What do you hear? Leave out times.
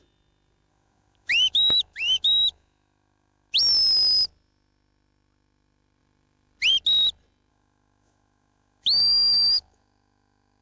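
Sheepdog handler's whistled commands to a working dog.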